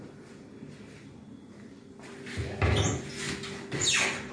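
Wooden kitchen wall-cupboard door being handled and opened. It is quiet at first, then a few knocks and clatters come past the halfway point, and a short falling sound near the end.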